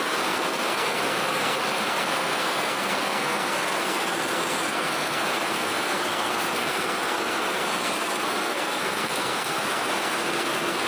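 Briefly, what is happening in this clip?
Barudan multi-head flat embroidery machine running steadily, its heads stitching a pattern with an even, continuous mechanical noise.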